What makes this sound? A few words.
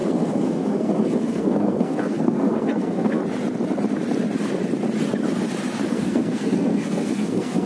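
wind noise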